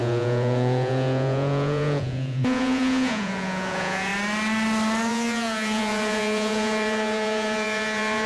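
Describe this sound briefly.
Racing motorcycle engines at full throttle on a hill climb, one machine after another, the note climbing and dropping with each gearshift.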